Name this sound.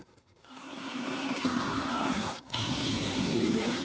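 power tool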